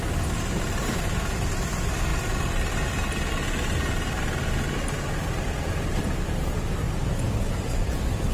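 Vehicle engine idling nearby: a steady low rumble over street noise.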